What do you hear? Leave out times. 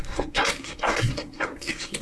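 Close-miked chewing of fried chicken: dense crunching of the crisp coating and wet mouth sounds, with loud clicks and crackles all through.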